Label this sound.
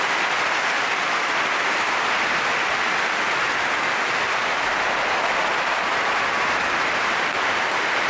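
audience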